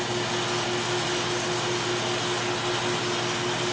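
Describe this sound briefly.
Sawmill machinery running steadily.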